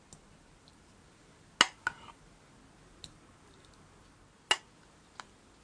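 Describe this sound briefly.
A few separate knocks and clinks of a glass bowl and utensils being handled.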